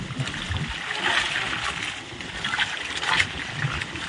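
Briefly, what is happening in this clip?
Water sloshing and splashing unevenly, with irregular low thuds, as someone moves through shallow water.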